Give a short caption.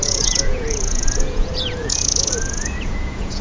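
Outdoor ambience of small wild birds chirping and singing with many short high notes, over a low wind rumble on the microphone.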